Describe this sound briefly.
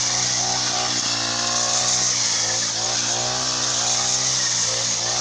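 Petrol brush cutter engine running hard while cutting standing wheat, its pitch swelling and falling over and over as the throttle and load change.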